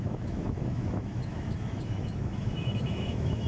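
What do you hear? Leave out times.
Road traffic heard from a moving vehicle.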